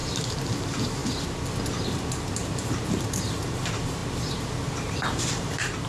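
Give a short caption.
Cotton bud rubbing faintly over the oily diaphragm blades of a Synchro-Compur leaf shutter while cleaning them with solvent: a light, scratchy ticking.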